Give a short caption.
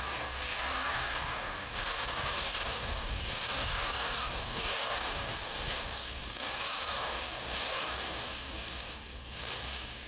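Electric drill spinning a cleaning attachment against the threaded valve base of a pressure cooker lid, scrubbing the metal clean with a scratchy whirring noise that eases off and picks up again several times.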